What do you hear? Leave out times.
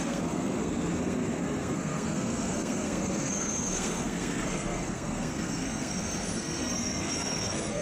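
Container freight train's flat wagons rolling past close by: a steady rumble of wheels on rail. Thin, high-pitched metallic squeals come through several times.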